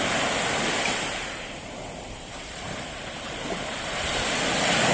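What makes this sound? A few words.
sea waves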